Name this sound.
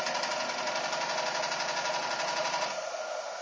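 model boat drive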